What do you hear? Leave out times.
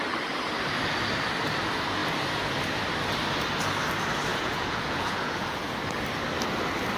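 Steady city street traffic noise from passing vehicles.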